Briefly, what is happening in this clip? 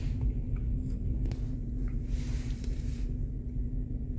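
Steady low hum and rumble with a constant tone.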